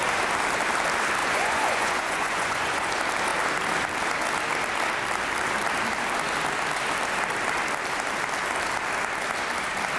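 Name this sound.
applause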